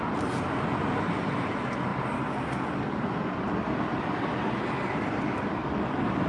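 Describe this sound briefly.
Steady hum and hiss of a car cabin.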